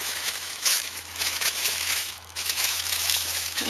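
Irregular rustling and crinkling of materials being handled, as the next laces are picked up.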